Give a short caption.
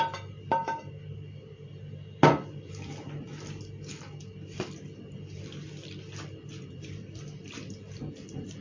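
Kitchen dishes and utensils clinking and knocking as the sauce-coated potatoes and chicken are moved into the baking tray.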